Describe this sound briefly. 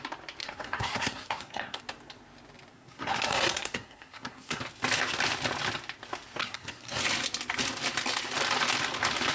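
Plastic grocery bags and frozen-food packaging crinkling and rustling as they are handled and unpacked.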